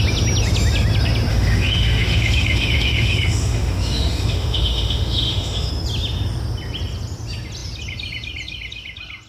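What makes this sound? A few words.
waterfall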